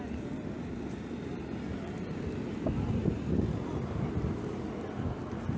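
Wind buffeting the phone's microphone as a loud, uneven rumble that swells about three seconds in, over the chatter of a crowd.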